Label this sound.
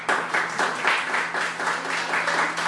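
applause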